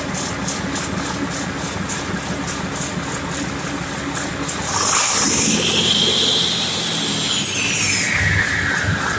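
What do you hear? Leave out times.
Mack MP7 10.8-litre six-cylinder diesel idling on a test stand.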